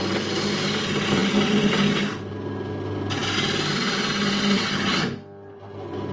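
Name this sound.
wood lathe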